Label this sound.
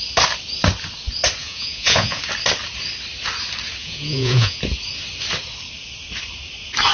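snaps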